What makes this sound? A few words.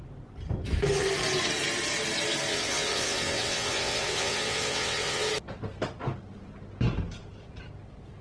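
water tap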